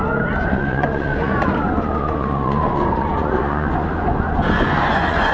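Police vehicle siren wailing: one slow rise in pitch over about a second and a half, then a slower fall, over a low rumble. A hiss joins about four and a half seconds in.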